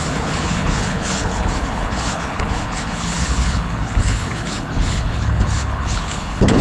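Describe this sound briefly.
Paint marker nib rubbing and scraping across a surface in short strokes while writing a graffiti tag.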